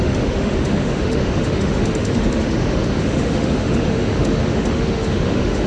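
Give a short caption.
Steady rush of river water pouring over a weir, an even, unbroken noise.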